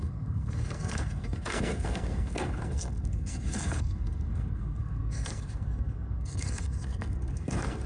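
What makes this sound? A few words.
blade scraping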